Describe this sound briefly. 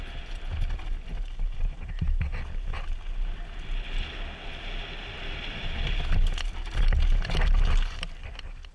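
Trek Remedy full-suspension mountain bike riding fast down a dry, rocky dirt trail: tyres crunching over dirt and loose stones, the bike rattling, and wind rushing over the microphone.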